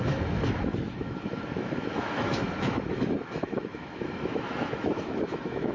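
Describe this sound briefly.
Container flat wagons of a Tasrail freight train rolling past close by: a steady rumble of steel wheels with repeated clicks over the rail joints and faint steady high ringing tones running through it.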